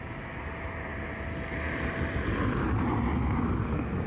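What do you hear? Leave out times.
Road traffic.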